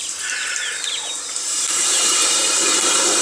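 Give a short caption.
Chicken sausages frying in a pan of oil over a wood fire, a steady hiss.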